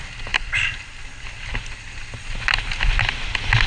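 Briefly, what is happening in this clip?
Trek Slash 29er mountain bike descending a loose dirt trail at speed: tyres hissing and crunching over dirt and gravel, with many sharp clicks and knocks as the bike rattles over bumps and a steady low rumble of wind on the microphone.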